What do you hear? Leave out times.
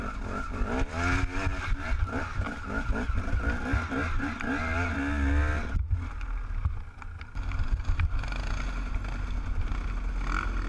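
Enduro dirt bike engine revving up and down while riding over rough ground, heard from the rider's helmet camera.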